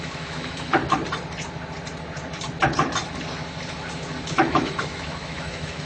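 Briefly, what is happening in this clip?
Rectangular can-end clip handle welding machine cycling.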